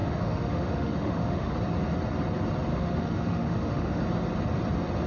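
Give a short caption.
Cabin noise of an Airbus A320-216 in flight, from its CFM56-5B turbofan engines and the airflow over the fuselage, heard from a seat over the wing during the climb after takeoff. A steady noise with a faint constant tone in it.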